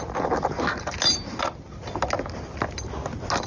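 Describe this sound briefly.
A ring of car keys jangling and clinking in irregular little bursts as Labrador puppies mouth and paw at them.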